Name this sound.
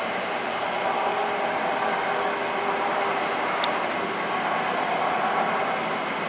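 cordless drill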